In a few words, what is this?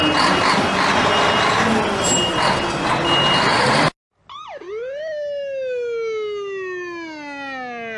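siren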